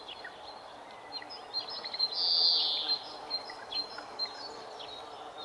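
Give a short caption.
Outdoor nature ambience: birds calling.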